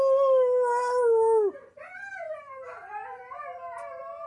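A dog howling. One long, loud, held howl falls slightly in pitch and stops abruptly under two seconds in. Quieter, wavering howls follow and overlap one another.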